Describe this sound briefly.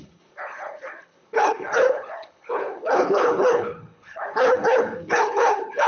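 Dogs barking in a shelter kennel, in quick runs of several loud barks separated by short pauses.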